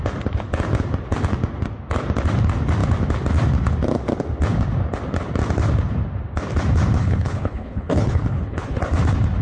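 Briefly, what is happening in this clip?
Mascletà: a rapid, continuous barrage of ground-level firecracker bangs.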